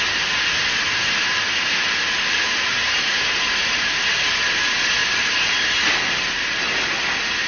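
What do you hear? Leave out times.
Hexagonal wire netting machine running.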